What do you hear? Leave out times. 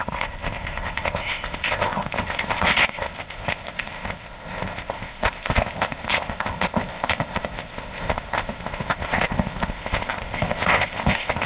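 Camera mounted on a running dog's back, jostling: irregular knocks and rattles of the mount and collar, with dry grass and stalks swishing against it, a few sharp, louder knocks standing out.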